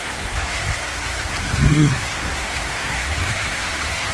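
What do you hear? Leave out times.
Steady rain falling on a maize field and mango trees, an even hiss.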